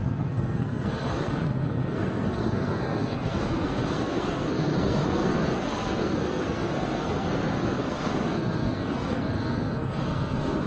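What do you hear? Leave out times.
Steady rush of airflow on the onboard keychain camera's microphone of an EasyStar 2 RC plane in flight, mixed with the drone of its electric motor and propeller.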